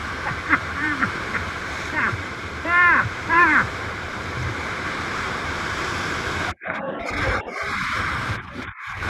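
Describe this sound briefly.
Whitewater of a big river rapid rushing and crashing over a tule reed raft, heard close from the raft.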